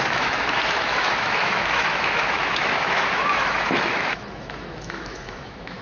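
Spectators applauding after a point in a table tennis match. The applause cuts off abruptly about four seconds in and gives way to quieter hall sound with a few faint ticks.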